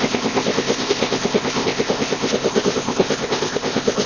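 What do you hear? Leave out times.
Automatic high-speed toffee packing machine running steadily: a constant mechanical hum over an even machine noise, unchanging throughout.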